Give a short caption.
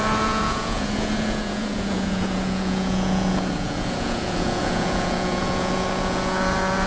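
Triumph Street Triple 675's inline three-cylinder engine running at highway cruising speed.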